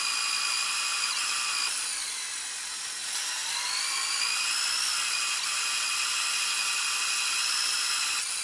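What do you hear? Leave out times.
Small vertical band saw cutting a steel part, running with a high steady whine.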